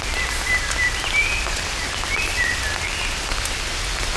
forest edge, mariborski otok - raindrops, umbrella
Kamnica, Slovenia, 27 April 2014, 19:40